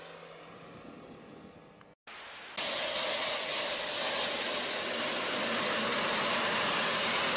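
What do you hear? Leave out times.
Propeller engine of a large radio-controlled scale biplane running at power, its pitch rising and falling as it takes off and flies past.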